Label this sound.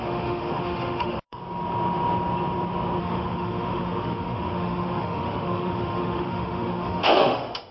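rifle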